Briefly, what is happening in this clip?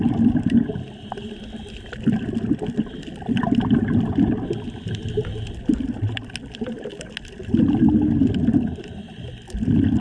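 Exhaled air bubbling out of a scuba diver's regulator, recorded underwater.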